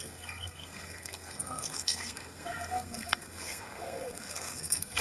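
Dry, crumbly sand slab being crushed by hand, loose grains pattering and trickling down, with a few crisp crunches and a sharper pair about five seconds in.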